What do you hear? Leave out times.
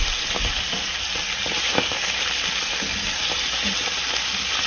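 Squirrel pieces sizzling steadily as they brown in a hot cast-iron skillet, with scattered light clicks of tongs turning the meat against the pan.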